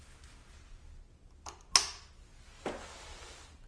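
Motorcycle handlebar turn-signal switch being flicked over: a sharp click about two seconds in, with a softer tick just before it, then a duller knock and a brief rustle about a second later.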